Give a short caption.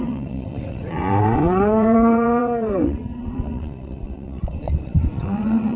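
Cattle bawling over and over: about ten long calls that rise and fall in pitch, some overlapping, with lower, flatter moos between them.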